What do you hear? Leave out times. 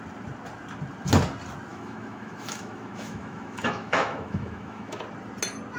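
Kitchen knife working a peeled squash on a plastic cutting board.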